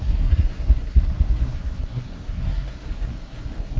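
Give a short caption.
Wind buffeting the microphone: an uneven, gusty low rumble with no other distinct sound.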